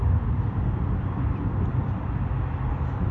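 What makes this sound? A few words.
robin nestling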